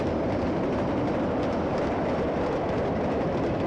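Steady rolling rumble of a train's cars passing.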